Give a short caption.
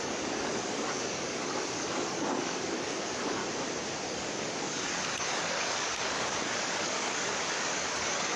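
Flash-flood torrent of muddy water rushing past a washed-out road crossing, a steady dense rush of churning water.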